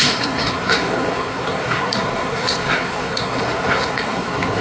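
Scattered light clicks and taps of small plastic parts as a clockwork toy car's gear train is handled and a gear on a blue plastic shaft is worked off beside the coiled spring. The clicks come at uneven intervals, the sharpest just after the start.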